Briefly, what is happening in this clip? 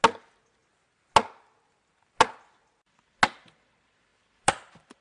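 Hatchet chopping a fallen log.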